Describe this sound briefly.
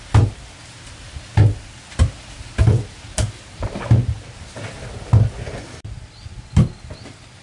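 Repeated dull thuds of a brick pounded down onto a bare earth floor, tamping the soil firm, with strikes of a hoe blade chopping into the dirt during the first stretch.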